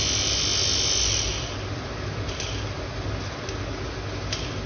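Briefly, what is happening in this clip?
DENSO 263500-5070 electric motor running with nothing on its shaft, powered from a 12 V battery as a test after repair: a steady high whine.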